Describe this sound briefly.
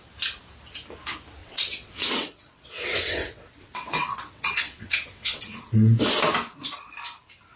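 Metal spoons and chopsticks clinking and scraping against bowls during a meal, in many short irregular clicks.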